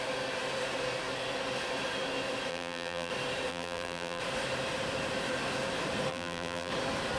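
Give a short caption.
Empty steel coal hopper cars rolling past at a steady speed: a continuous rumble of wheels on rail with a steady whining tone over it.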